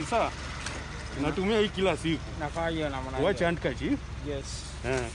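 Men's voices talking at close range, over a steady low rumble.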